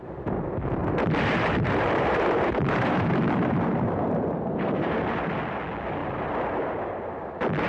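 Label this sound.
artillery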